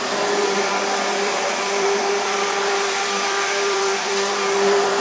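Hand-held immersion blender running steadily in a pot, puréeing beetroot soup with added coconut milk: a continuous motor whine that holds one pitch.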